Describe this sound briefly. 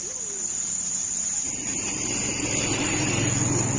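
A motor vehicle passes along the road.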